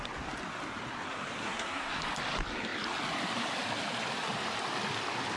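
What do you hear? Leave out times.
Steady rushing of a creek, with a few footsteps and knocks of gear.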